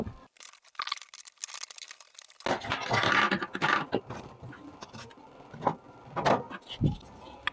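Unpacking noise: the cardboard box and the fan's white plastic parts and cable being handled on a wooden desk. It is a rustling, scraping stretch about three seconds in, then a few sharp plastic knocks and clicks.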